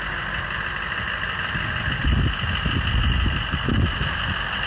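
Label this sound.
truck engine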